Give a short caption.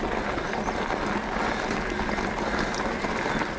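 Enduro e-bike riding over a rough dirt trail: steady wind rush and rumble on the microphone with tyre noise, and scattered sharp clicks and rattles from gravel and the bike.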